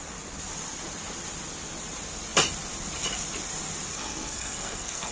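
Steady sizzle of grated raw papaya frying in a metal kadai, with a single sharp click about two and a half seconds in.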